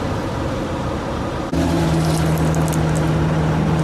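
A vehicle engine running steadily at low speed: a constant low hum that comes in suddenly about two seconds in, with a few faint clicks over it.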